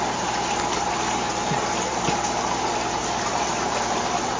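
Steady running-water sound of a turtle tank's filter pump circulating water, with an even hum under it.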